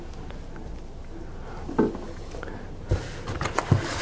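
White foam packing being handled inside a large cardboard box: a few clicks and knocks, then rustling and scraping that grows louder near the end. There is a single short thump about one and a half seconds in.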